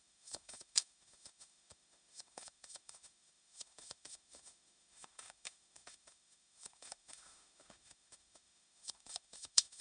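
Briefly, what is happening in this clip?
Ethereal Visions tarot deck being shuffled by hand: a run of quick, irregular card snaps and riffles, with a few sharper slaps.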